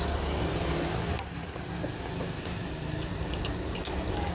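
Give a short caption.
Close-up eating sounds of a mouthful of biryani rice: chewing with small wet mouth clicks scattered through.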